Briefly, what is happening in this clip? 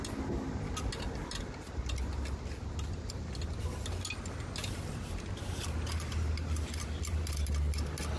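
Small metal parts clinking and tapping as a tamper switch's steel bracket and clamp hardware are fitted to a gate valve's yoke.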